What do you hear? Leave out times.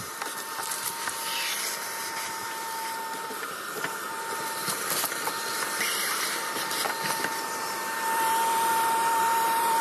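Vacuum cleaner running steadily with a constant whistle, its hose nozzle sucking loose rust and dirt out of a rotten van sill cavity.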